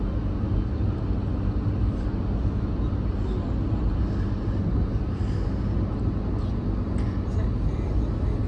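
Steady low road and engine rumble inside the cabin of a vehicle driving at highway speed, with tyre noise.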